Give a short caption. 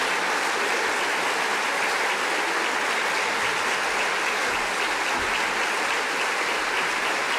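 Large audience applauding steadily in an auditorium.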